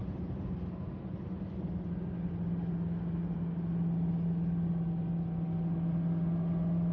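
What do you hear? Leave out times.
An old car's engine heard from inside the cabin while driving, a steady low drone.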